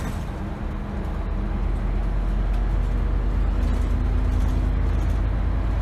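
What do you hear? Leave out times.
Inside a city bus on the move: engine and road rumble that swells and eases as the bus drives, with a faint steady whine from the drivetrain.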